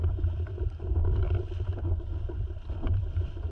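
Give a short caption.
Tiwal 3 inflatable sailing dinghy under way: water splashing and lapping against the hull over a steady low wind rumble, with scattered knocks.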